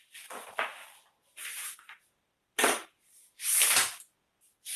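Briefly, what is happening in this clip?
Paper rustling close to the microphone as sheets or book pages are handled and turned, in a series of short bursts.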